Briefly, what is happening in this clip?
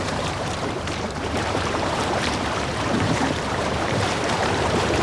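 Kayak paddle blades dipping and splashing in flat water as several kayaks turn with sweep strokes, with many small splashes over a steady wash of water.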